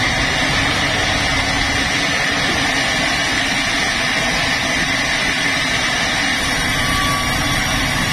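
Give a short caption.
Sawmill saw cutting a plank from a red meranti log, a steady machine hiss with the blade running in the wood.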